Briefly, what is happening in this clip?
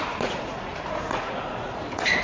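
Pickleball paddles hitting a plastic pickleball in a rally: a series of sharp pops at irregular intervals, some close together.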